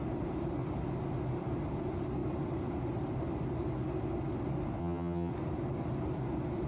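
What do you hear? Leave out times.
Steady cabin noise inside a Boeing 737-800 in flight on descent: a loud, even roar of airflow and CFM56-7B engines with a low hum underneath, unchanging throughout.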